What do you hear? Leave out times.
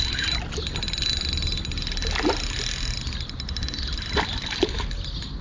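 Hooked pike swirling and splashing at the surface against the bank while being played on an ultralight spinning rod, with rapid faint clicks and a low rumble of wind on the microphone.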